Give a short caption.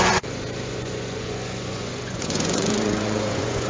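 Riding lawn mower engine running.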